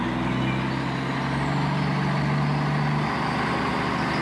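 Tractor engine running steadily with a low, even hum; the hum shifts about three seconds in.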